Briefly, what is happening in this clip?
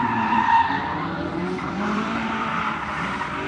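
Nissan 240SX drift cars' engines revving up and falling back in repeated sweeps through a slide.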